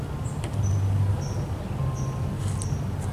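Outdoor ambience: a series of short high-pitched chirps, with a few sharp ticks late on, over a low steady hum.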